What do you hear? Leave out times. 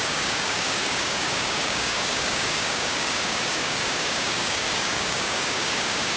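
Loud, steady static hiss with no other sound in it, the white noise of an empty audio channel on an analog wireless video receiver.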